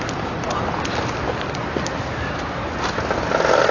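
Low, steady street background with a few faint clicks, then near the end a short rattle as an old bicycle's pedal crank is spun by hand to work the slipped chain back onto the sprocket.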